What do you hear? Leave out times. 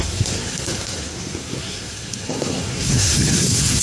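Masala-coated sardines sizzling on a wire grill over a wood fire, a fine crackling hiss with a few sharp pops.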